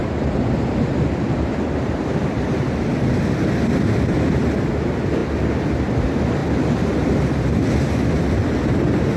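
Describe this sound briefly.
Steady wash of the sea against the pier and shore, mixed with wind blowing on the microphone, swelling gently now and then.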